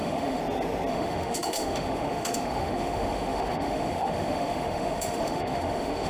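A handful of short, light metallic clicks and clinks of hand tools and fasteners being worked on a car's radiator support, over steady background noise.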